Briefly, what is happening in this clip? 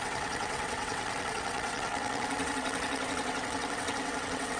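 Baby Lock Euphoria coverstitch machine sewing at a steady speed.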